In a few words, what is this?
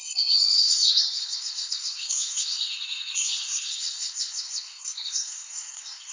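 finch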